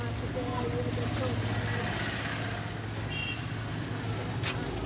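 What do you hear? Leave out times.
A steady low hum under a dense background noise.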